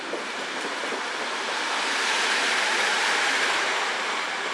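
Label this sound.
train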